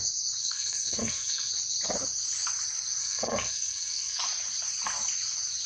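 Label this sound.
insects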